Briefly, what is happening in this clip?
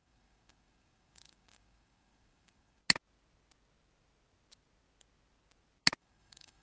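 Computer mouse clicking.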